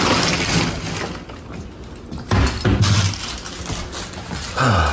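A sharp knock about two and a half seconds in, the loudest sound, with short low vocal sounds falling in pitch just after it and again near the end.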